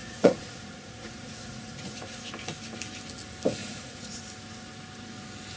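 Two short light knocks about three seconds apart, the first the louder, with a few faint ticks between them, over a faint steady room hum.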